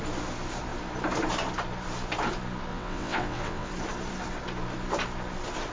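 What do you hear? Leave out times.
Irregular knocks, scrapes and rustles of hands working inside a small glass terrarium, over a steady low hum.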